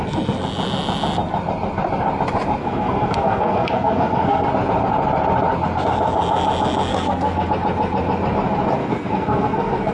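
Diesel engines of Doosan crawler excavators running with a fast, even throb that swells about halfway through and eases again. A short hiss cuts in twice, near the start and about six seconds in.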